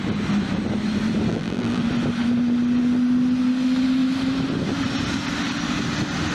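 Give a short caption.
Eurocopter EC130 B4 helicopter starting up: its Turbomeca Arriel turboshaft spools up.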